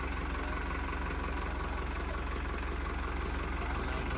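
Digitrac PP 46i tractor's diesel engine idling steadily.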